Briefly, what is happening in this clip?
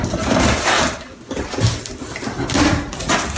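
Cardboard shipping box being opened by hand, with scissors at the tape and the flaps pulled and folded back. Irregular scrapes, rustles and sharp knocks.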